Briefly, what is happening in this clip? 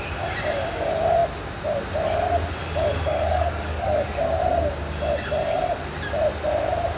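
Birds calling.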